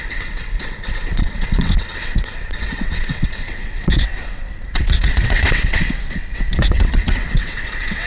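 Paintball markers firing in rapid strings of shots, a few about four seconds in, then quick bursts about five and seven seconds in, over the steady din of the indoor field.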